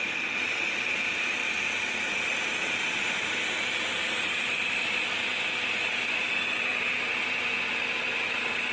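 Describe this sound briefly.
Wood lathe running steadily, motor humming with a steady high whine as the turned wooden spindle spins.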